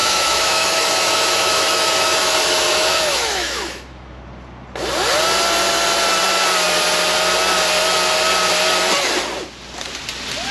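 Greenworks Pro 60V brushless battery chainsaw cutting through a small tree trunk in two long runs, a steady high whine that winds down in pitch each time the trigger is let go. Near the end a shorter run with a falling pitch and a rustling crash of branches as the tree falls.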